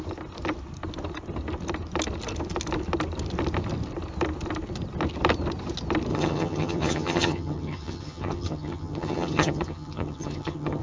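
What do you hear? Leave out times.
Tramper off-road mobility scooter driving over rough moorland ground: its electric motor runs with a steady whine while the scooter rattles and knocks over the bumps.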